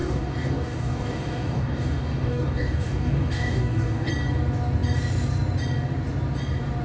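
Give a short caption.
Metra commuter train of bilevel gallery cars rolling past behind an EMD F40PH diesel locomotive, with a steady low engine drone and wheels clicking over the rail joints.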